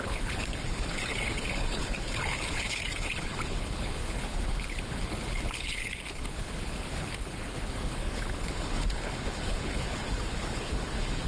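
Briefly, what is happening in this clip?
Shallow river water running and sloshing around a wader's legs.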